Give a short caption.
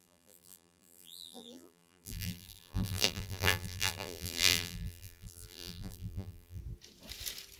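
Small knife clicks and crisp crunches as green peppers are cut by hand.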